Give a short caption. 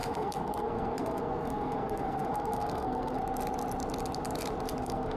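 Shin Bundang Line subway train running steadily, heard from inside the carriage as a loud, even rumble with a low hum. Light clicks and rustles come from a plastic lollipop toy capsule and its wrapper being handled and opened.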